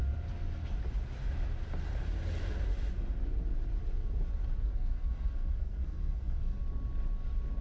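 Steady low rumble of a vehicle driving over a rough, slushy gravel road, heard from inside the cab.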